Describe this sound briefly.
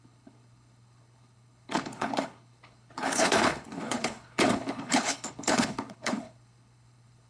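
Pliers and other metal hand tools clinking and clattering in a crowded tool chest drawer as they are rummaged through by hand.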